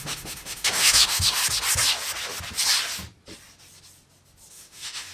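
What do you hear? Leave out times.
Paintbrush scrubbing exterior semi-gloss paint onto the camper trailer's wall panel in rapid back-and-forth strokes.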